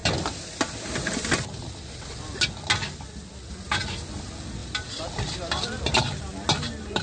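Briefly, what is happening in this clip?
Metal ladle and spatula scraping and clanking against a steel wok as Hakka noodles are stir-fried.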